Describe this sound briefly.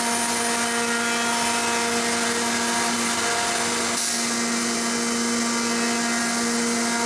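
Techno HDS CNC router's spindle whining steadily while a 2.5-inch fly cutter resurfaces the spoilboard, its tone swelling louder and easing back several times as the cutter travels across the board.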